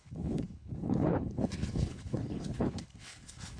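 Footsteps and scuffing on dry, cracked ground among lotus stalks, uneven and loudest a little over a second in.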